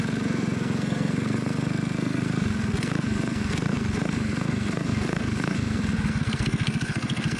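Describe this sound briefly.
A minibike's built-up small single-cylinder four-stroke engine running just after a cold start on a little choke. It is revved up and down a few times.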